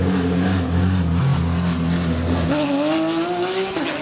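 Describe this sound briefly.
Race car engines at high revs passing along the circuit, one car after another.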